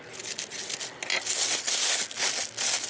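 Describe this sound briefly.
Tissue paper rustling and crinkling as the pleated, tied layers of a paper flower are pulled apart and fluffed out by hand.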